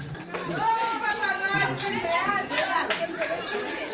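Voices chattering in the background, not clear as words.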